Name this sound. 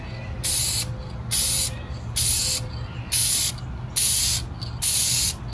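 spray can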